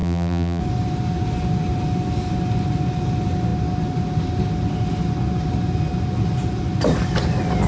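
Steady low rumble and hum inside a Kawasaki C151 MRT train, with a thin steady whine over it. About seven seconds in, the whine stops at a sharp clunk, followed by a short falling whine and a few clicks.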